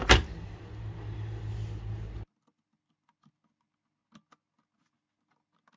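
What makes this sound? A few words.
plastic cover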